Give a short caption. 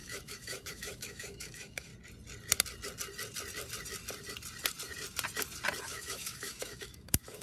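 Coffee beans being stirred with a wooden spatula in a round-bottomed cast iron pot while roasting: a fast, even rattle and scrape of beans against the iron, with a few sharper clicks.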